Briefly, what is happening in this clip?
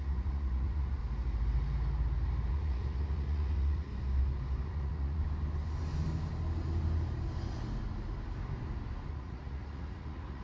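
City road traffic.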